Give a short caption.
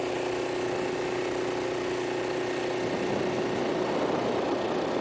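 1972 Rupp Roadster minibike's single-cylinder Tecumseh engine running at a steady cruising speed, its pitch holding nearly constant.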